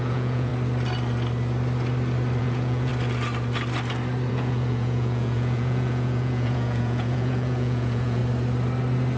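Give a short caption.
Komatsu PC650LC excavator's diesel engine running steadily under working load while its single-tooth ripper tears through earth and rock, with brief scrapes and knocks of rock against the steel now and then.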